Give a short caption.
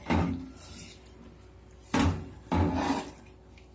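Spatula stirring a wet eggplant curry in a kadhai: a string of irregular knocks and scrapes against the pan.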